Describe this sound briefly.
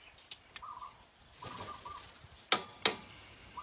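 Torque wrench on a 19mm socket tightening a scooter's clutch nut.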